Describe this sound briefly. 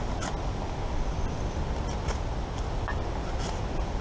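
Flexcut Carving Jack knife blade shaving a piece of wood.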